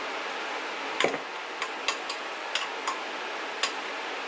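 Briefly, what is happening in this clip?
A spoon clinking and scraping against a glass and a plastic tub as frozen pineapple sherbet is scooped out and pressed into the glass. The clicks are scattered.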